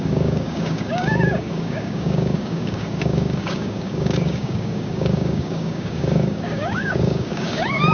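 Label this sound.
cat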